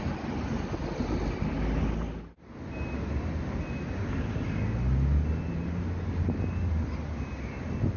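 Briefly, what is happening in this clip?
City street traffic: car engines running past.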